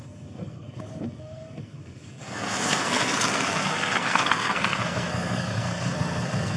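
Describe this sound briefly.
Car cabin noise while driving on a wet road.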